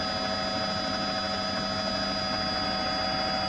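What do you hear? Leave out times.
Steady drone of a turbine news helicopter heard from on board, a constant engine hum with several fixed whining tones over a noise bed.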